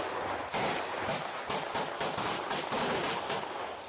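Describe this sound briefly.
Loud small-arms gunfire.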